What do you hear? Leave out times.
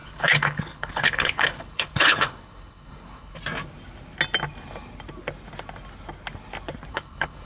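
Metal clinking and rattling of small parts as nuts and retention washers are worked off the studs of a brake booster and its metal standoff plate is lifted off and set down.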